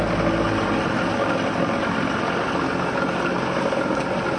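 A sailboat's inboard engine running steadily under way, under a continuous rushing noise.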